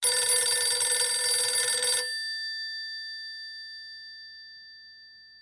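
Telephone bell ringing: one ring of about two seconds, and after it stops the bell's tone dies away slowly.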